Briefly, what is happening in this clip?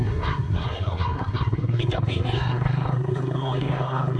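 People talking.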